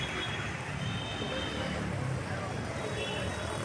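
Steady street traffic noise: engines and tyres of passing vehicles on a busy road, with voices in the background.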